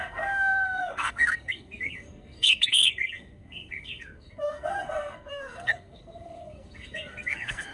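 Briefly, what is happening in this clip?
Red-whiskered bulbul singing.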